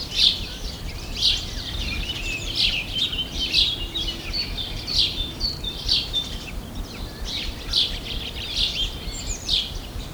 Sound effects > Animals
250427-15h49 Gergueil Bird
Subject : A bird in Gergueil Date YMD : 2025 04 27 15h49 Location : Gergueil France. Hardware : Zoom H5 stock XY capsule. Weather : Processing : Trimmed and Normalized in Audacity.
2025, Ambience, April, bird, Gergueil, H5, Outdoor, Rural, Spring, Village, XY, Zoom